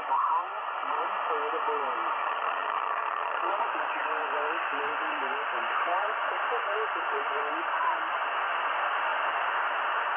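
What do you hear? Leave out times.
Tecsun PL-330 portable shortwave receiver's speaker playing the Canadian Coast Guard marine weather broadcast on 2749 kHz upper sideband: a voice reads the forecast through steady static and hiss, with the thin, telephone-like sound of single-sideband reception.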